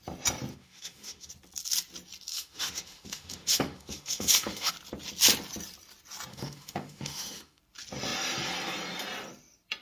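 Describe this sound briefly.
A blade scraping along the rusty edge of an antique scale's rubber-covered weighing platform.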